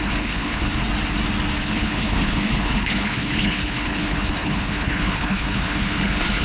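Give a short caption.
CNC pole shut-welding machine running a submerged-arc weld along the pole's single longitudinal seam: a steady hiss over a constant hum, with a few faint ticks.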